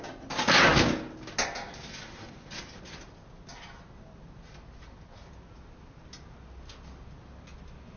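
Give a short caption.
A stainless steel range hood being taken apart and its sheet-metal body handled: scattered clicks and metal knocks.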